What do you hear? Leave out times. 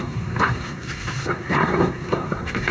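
Loose sheets of pencil-drawing paper being handled and swapped against a picture frame: a run of short rustles and light taps, over a faint steady low hum.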